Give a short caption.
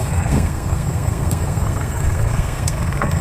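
Small stern-mounted petrol engine of a fishing boat running steadily at low throttle, a low even rumble.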